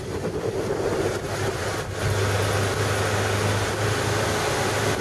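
Vehicle engine running steadily with road and wind noise while driving; the engine hum grows louder about two seconds in.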